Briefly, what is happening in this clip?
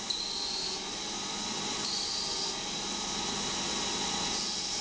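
Small benchtop CNC lathe turning a Delrin part on a profile cut at 0.15 mm per rev: the spindle and drive run with a steady high whine while the tool cuts, and the cutting hiss swells a few times.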